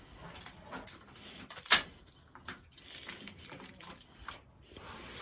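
Small knocks and clicks of hands handling things in a boat's engine bay, with one sharper click about two seconds in.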